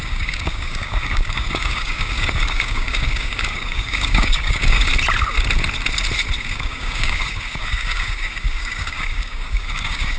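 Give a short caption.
Mountain bike rolling down rocky singletrack: tyres rumbling and crunching over stones while the bike rattles, with wind buffeting the microphone.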